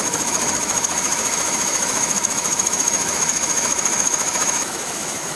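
Helicopter running on the ground: a steady high turbine whine over a rapid, even rotor beat.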